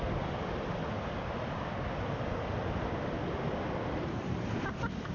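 River rapids rushing steadily, a continuous whitewater wash.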